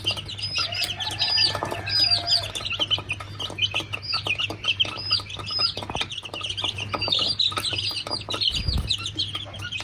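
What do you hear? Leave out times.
Chicks peeping nonstop in quick high chirps as they feed, with a hen's low clucks a couple of times and beaks tapping on the feed dish.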